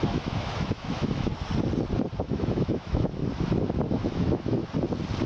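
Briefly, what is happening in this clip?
Wind buffeting the microphone: a loud, rushing rumble that swells and eases in uneven gusts.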